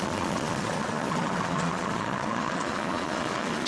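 A vehicle engine idling steadily under outdoor street noise.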